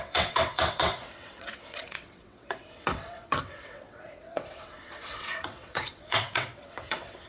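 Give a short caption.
Small portion scoop clicking and knocking against a stainless mixing bowl and a metal muffin tin as batter is scooped and dropped into the cups. The clacks come in quick clusters.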